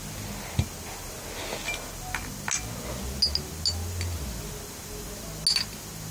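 Metal fork clinking against a cup of water while stirring: a handful of sharp, irregular taps, the loudest near the end.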